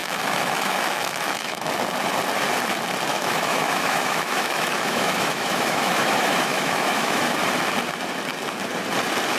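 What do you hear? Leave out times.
Firecrackers going off in a dense, nonstop barrage of rapid crackling pops.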